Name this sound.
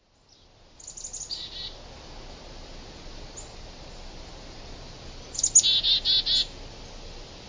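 bird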